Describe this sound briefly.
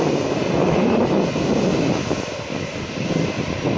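Jet engines of a four-engine Edelweiss Air Airbus A340 airliner running as it taxis. A steady rumble with a higher whine above it, swelling and easing in loudness.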